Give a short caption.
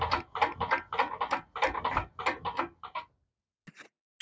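Rapid clicking and ticking as a portable generator's rotor is spun over on a socket extension, its slip rings scrubbed with an abrasive pad. The clicking is broken by a few short silent gaps.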